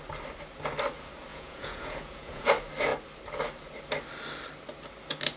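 Handling noise from a 3D printed plastic PCB vise and a circuit board: scattered light clicks and taps as the board is pushed between the plastic jaws, with soft rubbing in between.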